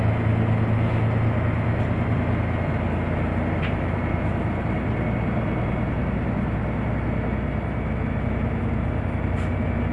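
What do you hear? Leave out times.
KiHa 100 series diesel railcar's engine idling while the train stands.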